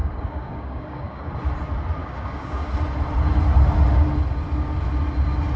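Union Pacific diesel freight locomotives approaching on the main line: a deep engine rumble with a steady hum, growing louder about three seconds in as the train draws near.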